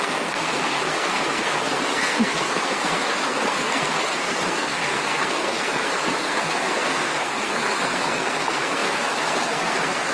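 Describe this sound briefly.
Shallow creek water running steadily over rocks in small white riffles.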